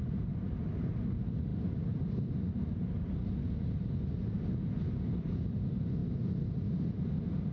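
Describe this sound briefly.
Steady low rumbling outdoor noise, even and unbroken, with no distinct calls or other events standing out.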